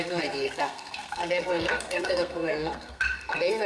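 A woman talking over kitchen handling sounds as water is poured from a bowl into a glass mixing bowl, with a sharp knock of dish against glass about three seconds in.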